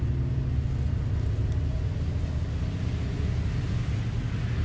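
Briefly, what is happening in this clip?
City bus running at speed, heard from inside its cabin.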